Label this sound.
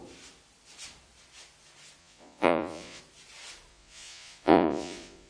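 walking stick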